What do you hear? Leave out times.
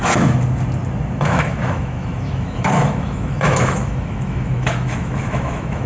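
Marinated raw chicken pieces being moved by hand from a plastic bucket into a disposable aluminium foil baking tin.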